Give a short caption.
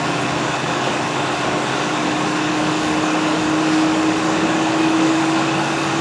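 Diesel train running along the line, heard from inside the car: a steady rumble of wheels and running gear under a constant hum.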